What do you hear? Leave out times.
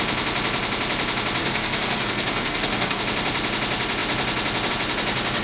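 Top-loading washing machine running with a loud, fast, continuous rattling knock that keeps the same pace throughout.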